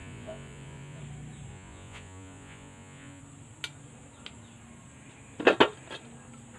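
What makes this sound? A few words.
fruit in bowl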